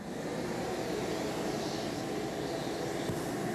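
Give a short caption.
Ridgid 5-peak-horsepower wet/dry shop vac switched on.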